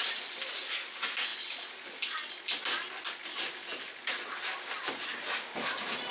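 Scattered light clicks and knocks of objects being handled, the sharpest a little over two and a half seconds in.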